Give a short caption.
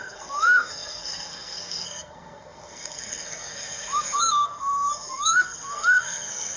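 Oriental bay owl calling.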